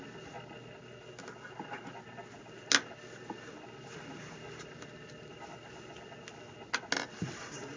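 Lego Technic plastic parts being handled and pushed onto an axle: small sharp plastic clicks and light rubbing over a faint steady background. The loudest click comes about two and a half seconds in, and a quick cluster of clicks comes about six and a half seconds in.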